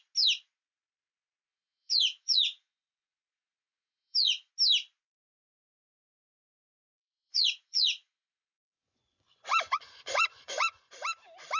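Animal calls: four pairs of short, high-pitched squeaks, each sweeping down in pitch, about two seconds apart. Near the end comes a quick run of lower calls, each rising in pitch.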